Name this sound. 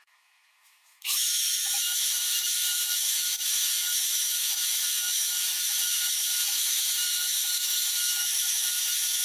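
router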